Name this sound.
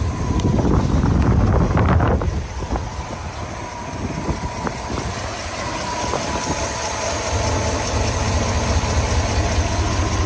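truck engine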